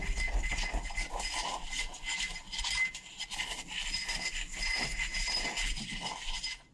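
Spicy Cheetos being crushed and ground with a wooden pestle in a ceramic mortar: a continuous crunching and scraping that stops suddenly near the end.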